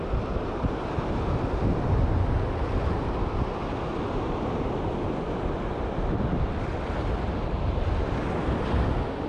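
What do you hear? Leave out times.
Surf washing over rocks at the waterline, a steady rushing of seawater, with wind rumbling on the microphone.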